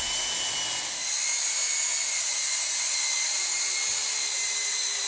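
HSK handheld plastic-welding extruder running steadily, a high-pitched motor whine over an even hiss, as it feeds and melts HDPE welding rod.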